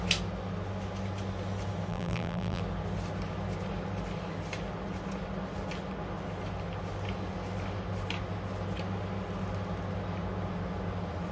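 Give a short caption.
Banknotes counted by hand, giving short papery flicks and rustles now and then over a steady low electrical hum.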